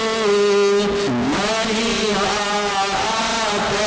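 Jain monks chanting in long, sustained notes that glide slowly up and down in pitch, with a dip about one and a half seconds in.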